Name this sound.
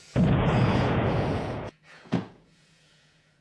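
man coughing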